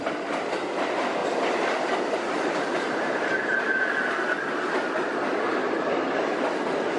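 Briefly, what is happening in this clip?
Kawasaki R68A subway train pulling into an underground station, a loud, steady rumble of steel wheels on rail with clicking over rail joints. Two brief squeals cut through as it slows.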